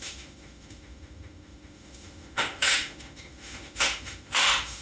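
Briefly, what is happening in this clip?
Air rifle being handled.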